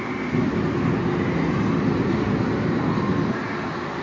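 Steady din of go-karts running around an indoor concrete track, mostly a low rumble. It gets a little louder about half a second in and eases off near the end.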